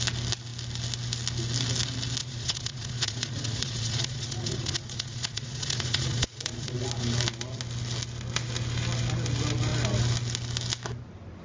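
Stick (shielded metal arc) welding arc crackling steadily over a low hum as an electrode lays a fillet bead on a horizontal T-joint in three-eighths-inch steel plate, with the amperage turned up to about 120 to 125 for better penetration. The arc stops abruptly about ten and a half seconds in.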